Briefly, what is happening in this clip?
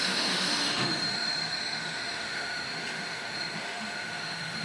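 Union Pacific No. 844, a 4-8-4 steam locomotive, giving off a steady hiss with a high whine.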